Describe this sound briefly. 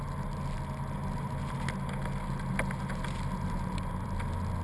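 Jeep Wrangler engine and drivetrain running as a low, steady drone while driving over a snow-covered road, picked up by a camera mounted outside on the hood, with wind noise over it. A few short bursts of noise break through.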